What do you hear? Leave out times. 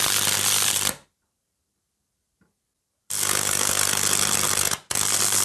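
High-voltage electric arc from a microwave-oven transformer at about 2000 volts, burning through a sausage held between two electrodes: a loud, harsh buzzing crackle with a steady low mains hum underneath.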